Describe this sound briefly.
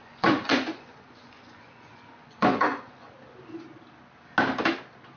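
Partly filled plastic water bottle being flipped and landing on a tabletop.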